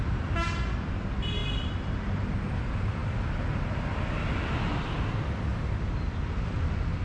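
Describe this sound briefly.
Street traffic: a steady rumble of passing vehicles.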